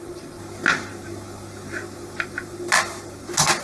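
Handling noise from test leads being let go of on a workbench: four sharp clicks, one about a second in, one near three seconds and a quick pair near the end, with fainter ticks between them. A faint steady hum runs underneath.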